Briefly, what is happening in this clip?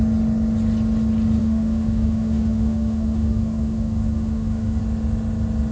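A steady mechanical hum over a low rumble.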